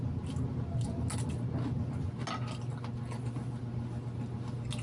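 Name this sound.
chewing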